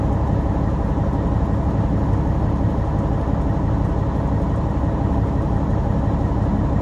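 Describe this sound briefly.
Diesel semi-truck engine idling steadily, heard from inside the cab.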